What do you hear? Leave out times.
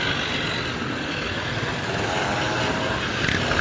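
Motorcycles and scooters riding past one after another, their engines running together.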